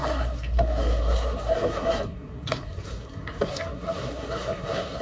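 Water poured from a plastic jug into a rice cooker's inner pot of yellow turmeric liquid, splashing and gurgling into it as a wooden spatula stirs.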